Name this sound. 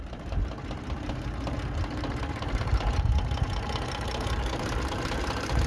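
tractor engine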